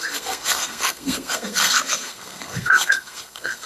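Marker pen writing on a whiteboard: a string of short, faint scraping strokes, with a slightly louder squeaky stroke about three seconds in.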